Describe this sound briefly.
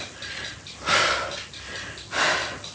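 A woman's hard breathing from exertion during a core exercise.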